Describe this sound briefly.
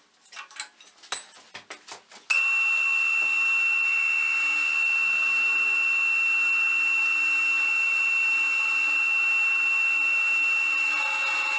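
A few metal clinks of a wrench on the spindle's collet nut.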